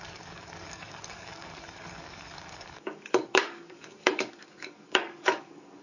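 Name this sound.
pot, chopsticks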